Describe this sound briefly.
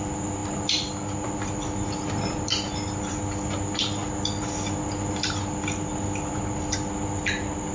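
Close-up eating sounds: chewing with irregular mouth clicks and smacks, and light taps of chopsticks and a spoon against bowls.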